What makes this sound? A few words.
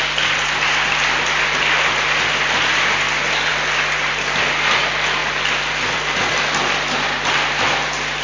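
applause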